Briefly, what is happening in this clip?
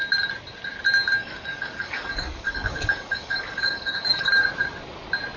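Bell on a bird dog's collar jingling unevenly as the dog works through the brush, over rustling steps in the undergrowth.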